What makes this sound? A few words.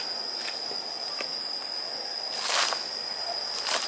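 digging stick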